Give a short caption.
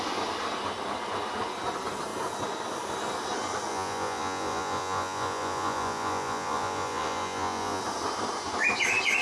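Homemade used-oil stove burner running with a strong flame: a steady rushing hiss with a faint steady whine.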